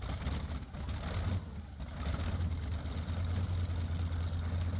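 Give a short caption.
Yak-52's nine-cylinder radial engine starting.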